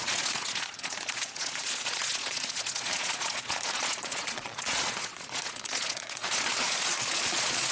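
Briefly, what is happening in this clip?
Plastic candy bag and wrapped candies crinkling and crackling as the candies are poured into a paper bag.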